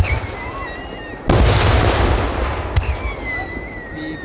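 Fireworks shells going off: four blasts in quick succession, two sharp cracks and two heavy booms that die away slowly. Thin whistling tones sound between the blasts.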